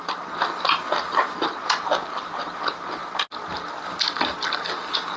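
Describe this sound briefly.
Close-miked eating sounds: wet chewing and lip smacking on fried beef tripe and rice, a dense, irregular run of sharp smacks and clicks.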